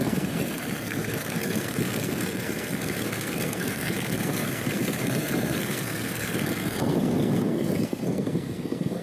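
Wind buffeting the microphone of a phone held out on a moving two-wheeler, a steady rough rumble with the bike's engine mixed in.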